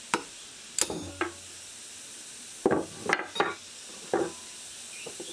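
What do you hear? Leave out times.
Scattered short clinks and knocks of metal parts and tools being handled, irregular and in small clusters, over a steady faint hiss.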